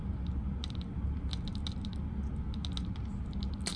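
Light metallic clicks and ticks of split ring pliers and a treble hook working against a lure's split ring as it is held open, with a sharper click near the end as the hook goes into the ring. A steady low hum runs underneath.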